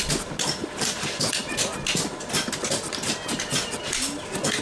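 A knife shaving the husk off a young coconut in quick, uneven strokes, a sharp scrape or click at each stroke, about four a second.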